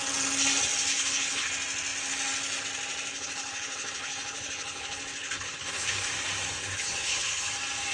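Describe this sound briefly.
Sawmill bandsaw ripping a teak board, a steady loud rasping whine of the blade through the wood over the machine's constant hum.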